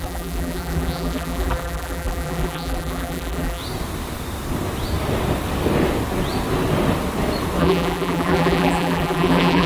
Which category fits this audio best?
Sound effects > Animals